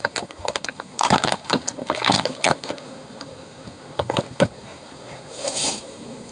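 Honeybees buzzing faintly around a hive, with a quick run of sharp crackling clicks in the first three seconds and a short hiss about six seconds in.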